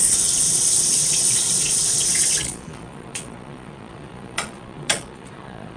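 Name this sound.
sink tap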